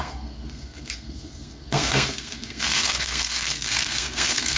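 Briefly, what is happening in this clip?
Plastic bubble wrap crinkling and rustling as it is handled and pulled off a small bottle and applicator pad, with many sharp crackles.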